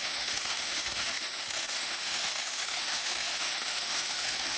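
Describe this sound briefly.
Ground fountain firework spewing sparks: a continuous hissing rush with dense crackling throughout, at a steady level.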